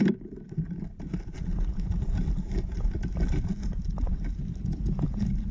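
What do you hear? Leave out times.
Underwater sound through a sealed camera housing: low water rumble with scattered crackling clicks.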